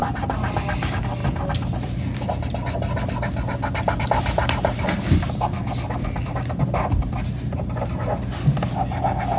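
Black felt-tip marker scribbling on paper in many short, quick strokes, filling in small shapes; faint.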